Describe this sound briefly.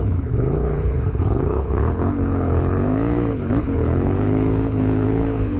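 Yamaha Ténéré 700's parallel-twin engine running under the rider across rough dirt, its revs rising and falling several times as the throttle opens and closes.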